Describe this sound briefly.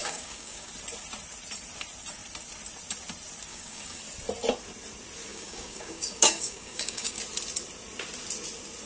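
Noodles and vegetables sizzling in a metal kadhai while a steel spoon stirs them, scraping and clinking against the pan.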